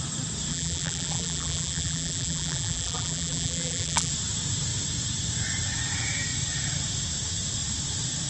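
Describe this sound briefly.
Steady high-pitched insect chorus over a steady low rumble.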